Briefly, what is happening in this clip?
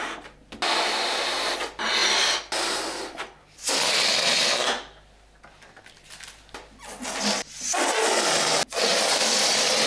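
A person blowing up latex balloons by mouth.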